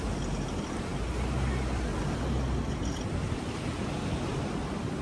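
Wind buffeting the microphone over the hiss of ocean surf, with a stronger low rumble for about a second and a half near the middle.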